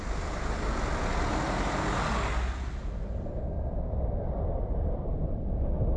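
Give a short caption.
Car on the road: a steady low rumble of engine and tyres.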